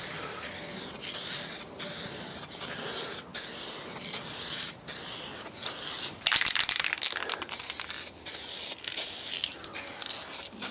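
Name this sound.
spray paint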